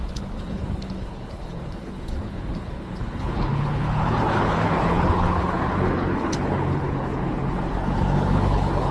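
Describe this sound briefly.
Riding noise from a bicycle on a paved path, with road traffic alongside.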